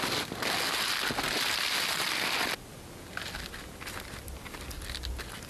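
Aluminium foil crinkling and crumpling as it is folded around a burrito by hand; it stops abruptly about two and a half seconds in. After that only a few faint clicks are heard.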